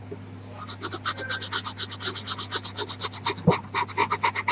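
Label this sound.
pastel pencil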